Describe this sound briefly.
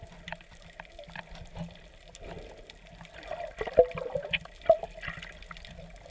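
Muffled water sound picked up by a submerged camera: water rushing and bubbling around it.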